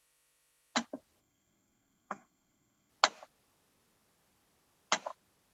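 Computer mouse clicks: four short, sharp clicks, two of them quick doubles, against near silence. They come as a PowerPoint slideshow is being started.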